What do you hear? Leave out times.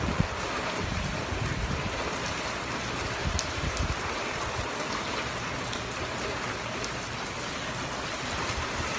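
Heavy rain falling on open lake water: a steady hiss of countless drops striking the surface. Irregular low rumbles come and go underneath.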